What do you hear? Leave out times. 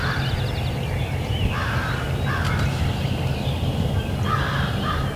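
Crows cawing in several quick runs of repeated calls, over a low steady hum.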